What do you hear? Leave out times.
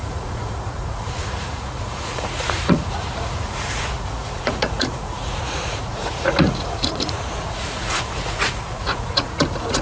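Scattered light metallic clicks and taps as a steel annular cutter and its pilot pin are handled and pushed into the magnetic drill's arbor.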